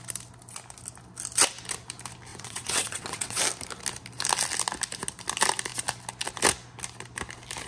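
Foil wrapper of a Pokémon Darkness Ablaze booster pack crinkling and tearing as it is opened by hand, in irregular crackles with several sharper rips.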